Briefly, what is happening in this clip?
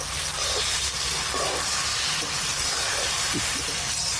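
Beaten egg frying in hot oil in a metal kadai, sizzling steadily.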